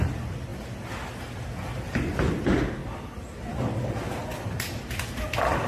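Bowling alley: a heavy thud just after the start, a low rumble of a ball rolling down the lane, then clattering of pins being struck a couple of seconds in and again near the end.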